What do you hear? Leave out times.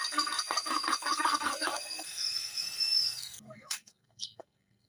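Small rotary grinder's motor whining at a high, steady pitch as its bit cuts into the rim of a plastic lid.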